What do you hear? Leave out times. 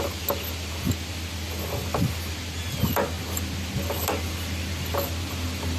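Irregular metallic clinks and knocks of a steel tommy bar working a threaded flywheel puller on a TVS XL100 moped's magneto rotor, pulling the rust-jammed ACG flywheel off the crankshaft.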